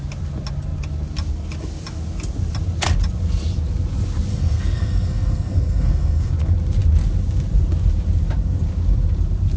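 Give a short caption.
Car cabin noise while driving on a wet road.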